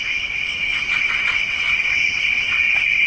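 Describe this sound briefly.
Steady, high-pitched chorus of night insects.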